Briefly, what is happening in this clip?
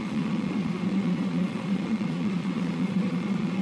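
Steady cabin drone inside a Boeing 777-300ER standing on the apron with its GE90-115B engines idling and the cabin air running: a low hum with a thin high whine held above it.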